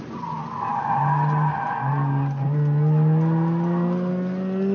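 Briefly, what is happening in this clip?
Inside a car driven hard through an autocross course: the engine revs up in several long rising pulls, each dropping off abruptly as the driver lifts or shifts, and the tires squeal through the corners in between.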